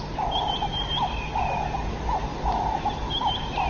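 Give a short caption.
Outdoor bush ambience.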